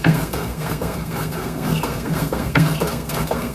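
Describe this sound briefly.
Hand-operated bat rolling machine pressing a youth baseball bat between its rollers to break it in, giving a steady run of fine clicks and creaks from the rollers and bat.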